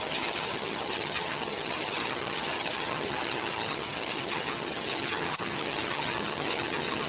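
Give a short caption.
AHD-50 paper cup forming machine running: a steady, dense mechanical clatter of rapid clicks and rattles as its turrets index and form the cups.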